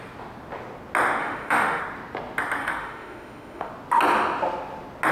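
Table tennis rally: the ball clicking off the paddles and the table, about nine sharp pocks at an uneven pace, some in quick pairs, each echoing briefly.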